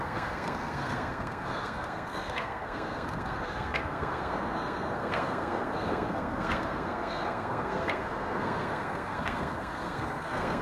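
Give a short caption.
Steady wind and road noise from riding a road bike.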